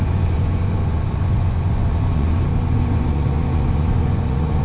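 Steady drone of a Piper Arrow's piston engine and propeller in flight, heard inside the cockpit. A slightly higher hum joins the drone about halfway through.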